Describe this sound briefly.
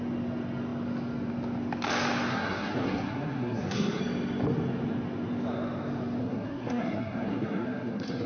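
Plastic food containers and packaging being handled while leftover food is packed away.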